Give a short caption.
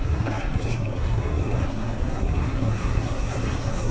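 Intercity bus engine running with road rumble, heard on board while the bus drives along.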